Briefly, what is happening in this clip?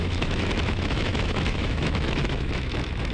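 Pitts S2B biplane's six-cylinder Lycoming engine and propeller running steadily at taxi, a loud low drone with wind buffeting the tail-mounted microphone.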